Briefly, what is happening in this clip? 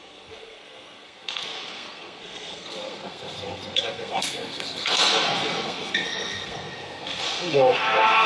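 Indistinct voices echoing in a large sports hall.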